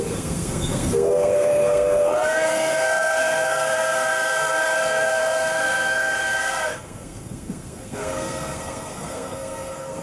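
Л-class steam locomotive's whistle, blown by pulling the whistle rod from inside the cab: a brief toot, then a long blast of several tones that climbs in pitch as the valve opens and holds steady, and after a short pause a second blast that fades out near the end, with steam hissing underneath.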